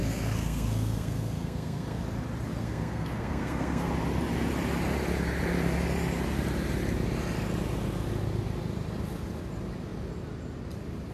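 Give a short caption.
Motor vehicle engines passing by, their sound swelling and fading.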